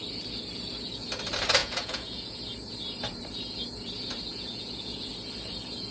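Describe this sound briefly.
Food frying quietly in a nonstick frying pan, a steady high hiss.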